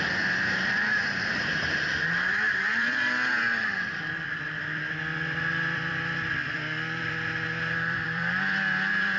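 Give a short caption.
Snowmobile engine running at speed with a steady high whine.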